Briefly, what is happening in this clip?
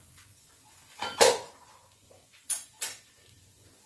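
Garlic paratha batter frying in ghee on a nonstick pan, with a faint sizzle and scattered sharp clicks and scrapes of a spatula against the pan.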